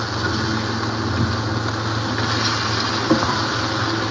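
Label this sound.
chicken in pot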